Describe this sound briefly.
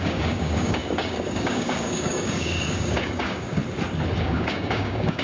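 Loaded container wagons of a freight train rolling past close by: the wheels clatter over the rail joints with a steady rumble.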